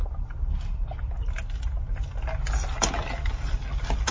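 Steady low rumble in a car cabin, with scattered small clicks, rustles and mouth noises of eating and sipping a fast-food meal; a few sharper clicks come about three seconds in.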